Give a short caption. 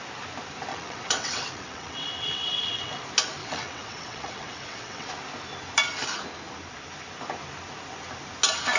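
A metal spoon stirring boiled spinach in an aluminium pot: scattered knocks and scrapes of the spoon against the pot over a steady hiss.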